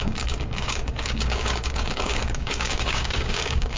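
Plastic wrap crinkling as hands press and smooth it flat, with quick, irregular crackles throughout.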